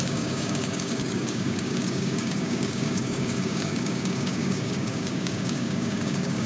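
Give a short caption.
Fried rice sizzling in a hot pan as it is stirred with a spatula, with a few scrapes and clicks.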